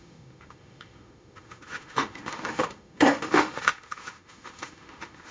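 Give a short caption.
Handling noises from a large fishing lure being turned over in the hands.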